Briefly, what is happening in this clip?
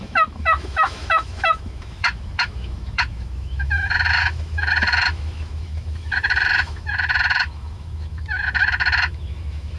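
Eastern wild turkey gobbler calling.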